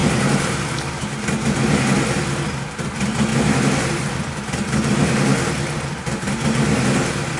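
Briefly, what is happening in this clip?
Turbocharged 2000 Honda Civic EX four-cylinder engine running steadily.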